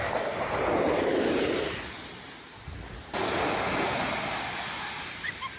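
Ocean surf breaking on a beach: two waves, one right at the start and one about three seconds in, each rushing in suddenly and washing out over a couple of seconds.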